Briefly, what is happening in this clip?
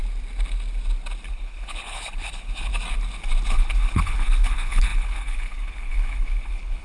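Wind buffeting a GoPro action camera's microphone as a downhill mountain bike runs down a dirt and gravel trail, with the bike's chain and frame rattling and tyre noise over the rough ground.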